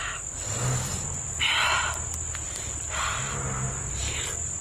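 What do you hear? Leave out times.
Insects trilling in one steady, high-pitched drone.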